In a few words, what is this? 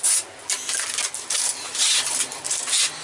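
spray can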